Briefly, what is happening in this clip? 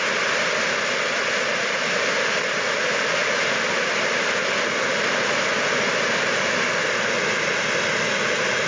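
A row of firework fountains burning together with a loud, steady rushing hiss.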